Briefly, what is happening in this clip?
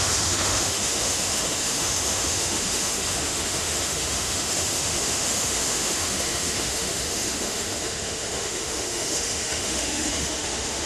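Used processing water pouring onto the moving screen belt of a waste water separation screen, a loud steady rush of water as the screen strains out the organic material.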